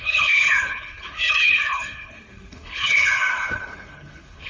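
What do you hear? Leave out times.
A colorpoint cat meowing over and over: two long drawn-out meows.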